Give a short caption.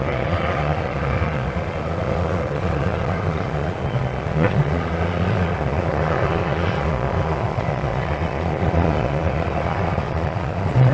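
Steady low rumble of distant engines or machinery, with faint wavering higher tones over it.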